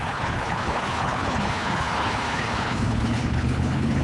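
Steady background noise of vehicles on nearby roads, with a low hum that grows a little louder about three seconds in.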